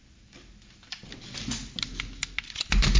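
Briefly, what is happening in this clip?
Light clicks and taps of a plastic Stackmat speedcubing timer being handled on a wooden desk.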